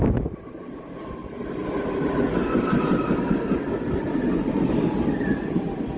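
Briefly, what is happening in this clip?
Stainless-steel commuter train pulling in alongside a station platform and braking, its wheels rumbling with brief wheel squeals.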